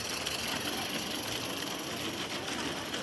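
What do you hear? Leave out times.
A 16mm-scale live-steam narrow gauge model locomotive passing close with a long goods train: a steady, rapid mechanical clatter of the engine and the wagons' wheels running over the track.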